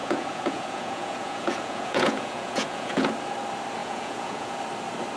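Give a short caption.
Scattered plastic knocks and clicks as parts of a plastic toy workbench are handled and fitted together.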